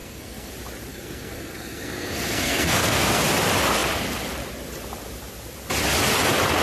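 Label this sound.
ocean waves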